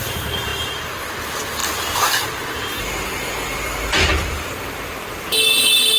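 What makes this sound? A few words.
traffic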